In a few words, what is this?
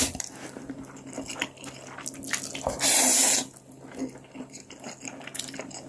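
noodle slurping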